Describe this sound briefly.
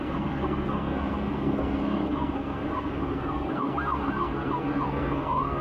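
Police car sirens sounding, switching between a slow rising-and-falling wail and a fast yelp, over a steady low engine drone.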